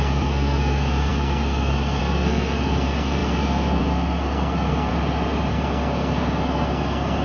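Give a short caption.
Engine of the machine carrying a CID hydraulic tree shear running steadily as the shear cuts through a rubber truck tire.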